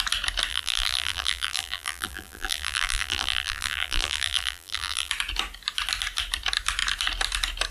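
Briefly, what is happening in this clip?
Fast typing on a modded Anne Pro 2 60% mechanical keyboard with Gateron Red linear switches lubed with Krytox 205G0, EVA case foam, band-aid and burger mount mods, and Cherry-profile PBT keycaps.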